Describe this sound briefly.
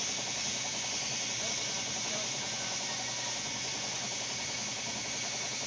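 Gravity-feed paint spray gun hissing steadily as it sprays paint, over the steady hum of the air compressor running and feeding it.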